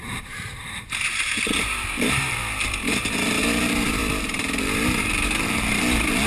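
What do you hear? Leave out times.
KTM 300 EXC two-stroke enduro motorcycle engine on the move.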